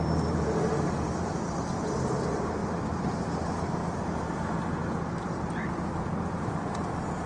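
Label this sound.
road traffic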